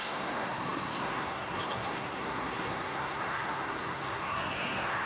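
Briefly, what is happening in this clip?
Outdoor woodland-edge ambience.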